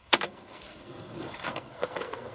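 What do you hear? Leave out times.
Skateboard wheels rolling on concrete, with repeated sharp clacks of the board hitting the ground as the skaters pop and land tricks.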